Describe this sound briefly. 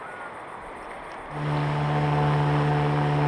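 Rushing water of a fast mountain river.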